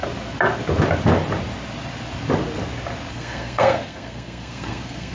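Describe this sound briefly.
Food-prep clatter on a wooden cutting board: a kitchen knife and hands knocking on the board, and bowls and plastic containers being handled, in scattered sharp knocks and clicks.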